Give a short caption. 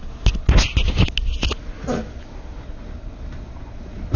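Hands rummaging among small objects on a workbench: a handful of separate sharp clicks and rustles, a quieter stretch.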